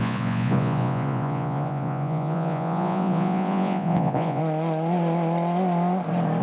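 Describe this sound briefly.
Renault Clio rally car's engine revving hard through the gears, its pitch climbing and dropping again and again as it accelerates and lifts off for corners.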